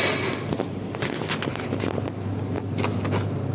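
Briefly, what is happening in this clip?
Daikin FTNE50MV1V wall-mounted split air conditioner indoor unit running with a steady low hum, with scattered sharp clicks and crackles over it.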